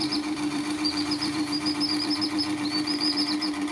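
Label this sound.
chick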